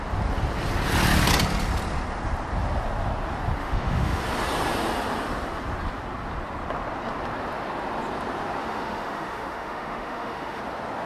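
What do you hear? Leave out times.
Road traffic on a city street: cars passing one after another over a steady hum of traffic.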